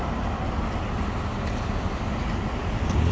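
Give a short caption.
Road traffic on a city street: a steady hum of passing cars.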